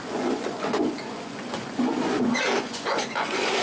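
Long-handled clog maker's bench knife shaving a wooden clog blank: a few scraping cuts in the second half.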